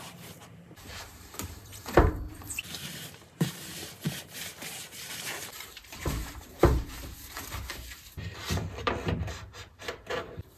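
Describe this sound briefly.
Rubber-gloved hands and a cloth wiping and scrubbing an oven, with scattered clicks and knocks against its parts and a few louder thumps.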